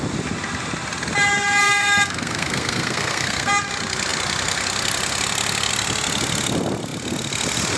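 Road traffic passing on a wet road, with a vehicle horn honking: one held honk of about a second starting about one and a half seconds in, then a short toot of the same pitch a couple of seconds later.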